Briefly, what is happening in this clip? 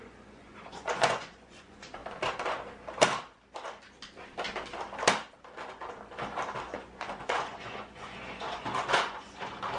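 A pit bull nosing and pawing a hard plastic puzzle treat-dispenser toy on a hardwood floor: irregular clacks and knocks as its sliding pieces and flaps are pushed and the toy shifts.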